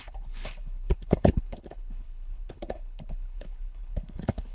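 Typing on a computer keyboard: faint, irregular key clicks as a line of code is typed. There is a short soft hiss in the first second.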